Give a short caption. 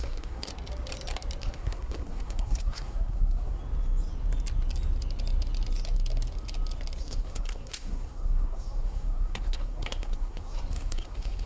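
Hands handling and refitting plastic laptop parts: a rapid, irregular run of clicks, taps and small plastic knocks, over a steady low rumble.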